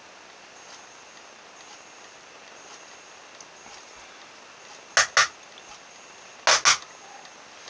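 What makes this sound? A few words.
click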